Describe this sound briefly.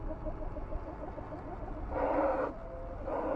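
Electric dirt bike's motor whining while riding, its pitch rising and falling with speed, over a steady wind rumble on the microphone.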